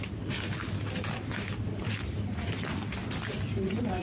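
Footsteps along a dirt path, heard as irregular light clicks and small scuffs, several a second.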